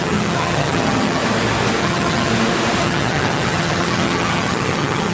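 Steady low hum and air-conditioning noise of an R160A subway train standing in the station.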